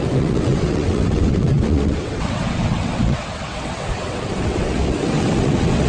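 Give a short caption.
Hurricane-force eyewall wind gusting and buffeting the microphone with a fluttering low rumble, over a steady hiss of torrential rain and wind through trees.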